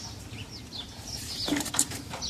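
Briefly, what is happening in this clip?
Scattered clicks, knocks and rustling from a handheld phone being moved about.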